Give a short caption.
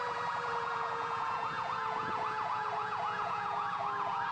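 Several fire engine sirens sounding together as the trucks pass.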